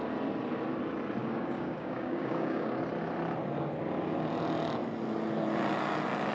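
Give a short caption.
Several Ford Crown Victoria V8 stock cars racing on a dirt oval. The engines run hard together in a continuous drone that swells and eases in pitch and loudness as the cars work through the turns.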